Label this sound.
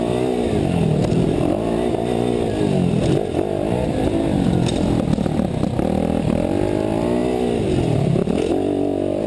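motorcycle engine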